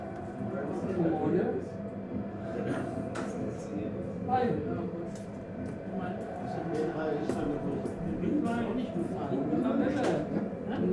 Frohnhausen, Essen, Deutschland - zum postreiter
zum postreiter, wiesbadener str. 53, 45145 essen
Essen, Germany, May 2010